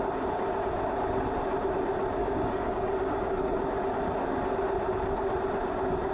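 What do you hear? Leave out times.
Indesit washing machine drum spinning at a constant speed in a 1200 rpm spin cycle, heard from inside the drum: a loud, even hum with a steady whine.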